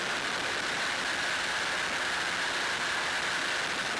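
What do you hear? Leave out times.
Flex-wing microlight trike in level cruise: its engine and pusher propeller running steadily at constant power under a loud, unchanging rush of wind over the microphone.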